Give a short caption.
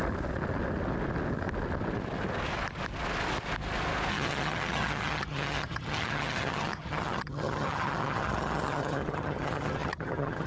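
Sprint kart engine running on track, its pitch rising and falling slightly with the throttle, under heavy wind buffeting on the onboard microphone. The sound dips for an instant a few times.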